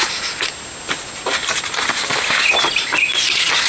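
Sheets of printer paper handled and shifted by hand: irregular light crackles and rustles.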